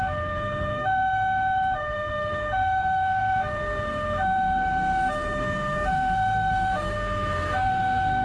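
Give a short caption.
Railway level-crossing warning alarm sounding: a two-tone signal alternating evenly between a higher and a lower pitch, repeating without a break. It signals that the barrier is closed and a train is about to pass.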